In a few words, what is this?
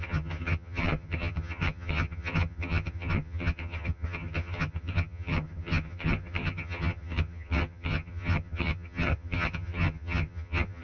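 footsteps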